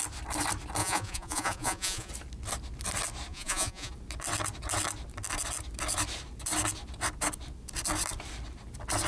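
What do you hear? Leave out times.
Quill pen writing, its nib scratching in quick, irregular short strokes with brief pauses.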